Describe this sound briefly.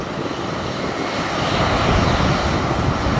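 Four CFM56-5C turbofan engines of an Airbus A340-300 running at low taxi thrust, a steady jet rush that swells and eases as the airliner taxis.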